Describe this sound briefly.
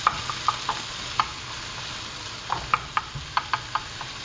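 Chopped onions and minced garlic sizzling in olive oil in a frying pan, with a wooden spoon stirring and clicking against the pan.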